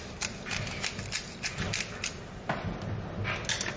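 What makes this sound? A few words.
spice grinder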